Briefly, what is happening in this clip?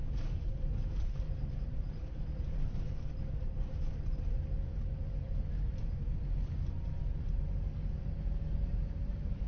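A coach running, heard from inside its cabin: a loud steady low rumble of engine and road.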